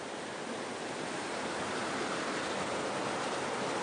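A small creek rushing over rocks in a riffle, a steady rush of water that grows steadily louder.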